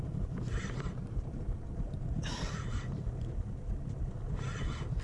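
Small fishing boat's outboard motor running steadily at trolling speed, a constant low rumble, with three short bursts of hiss over it.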